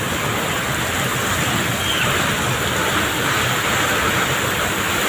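Heavy rain pouring down steadily onto wet ground and standing water, a continuous even hiss.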